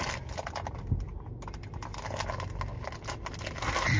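Clear plastic snack packaging crinkling and clicking in the hands as it is worked at and pried open, in many short, irregular crackles with a louder cluster near the end.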